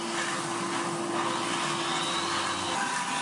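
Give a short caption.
Angle grinder clamped in a bench jig, running steadily while the welded joint between a stainless-steel tube handle and a steel scraper blade is held against its disc and ground smooth.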